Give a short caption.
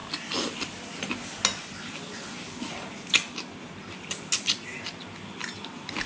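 Metal spoon and fork clinking and scraping on a ceramic plate while eating mussels and vegetables, in irregular short clicks.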